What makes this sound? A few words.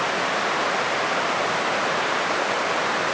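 river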